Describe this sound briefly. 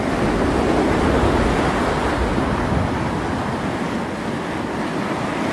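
Sea surf breaking and washing up the shore, swelling and easing with each set of waves. Wind gusts rumble on the microphone a few times.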